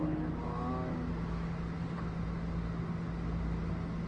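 A steady low hum with a rumbling noise beneath it, with a few brief voice-like sounds in the first second or so.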